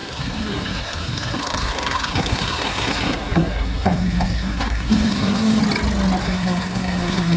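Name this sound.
tractor engine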